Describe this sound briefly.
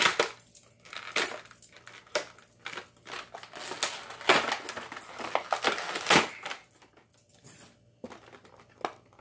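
Clear plastic packaging bag crinkling and rustling as it is handled.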